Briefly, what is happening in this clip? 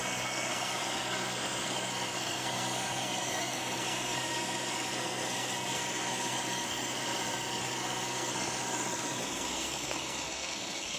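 Huron NU3 milling machine face-milling S355 steel with a 40 mm face mill fitted with TNGX16 inserts: a steady, loud cutting noise over the spindle drive's hum.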